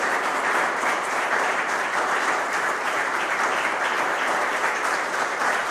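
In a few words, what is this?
applause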